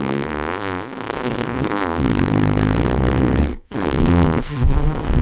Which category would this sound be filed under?
Sound effects > Human sounds and actions